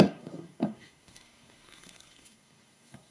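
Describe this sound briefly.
A silicone spatula scraping and knocking thick mashed sweet potato from a glass bowl into an enamel pot.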